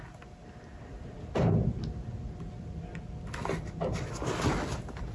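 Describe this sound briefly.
Plastic sheeting crinkling and crackling in a rapid run of clicks as the plastic-covered turntable under the tile is handled and turned.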